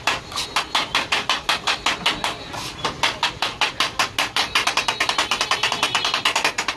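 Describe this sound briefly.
Metal spatula rapidly chopping and tossing chicken pieces on a flat steel griddle.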